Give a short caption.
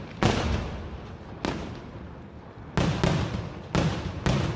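Daytime fireworks.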